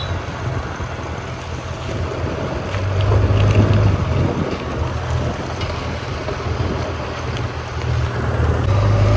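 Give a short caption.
JCB 3DX backhoe loader's diesel engine running as the machine drives along the road.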